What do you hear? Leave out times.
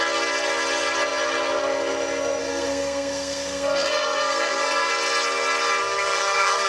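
EMD GP59 diesel locomotive approaching with its engine working.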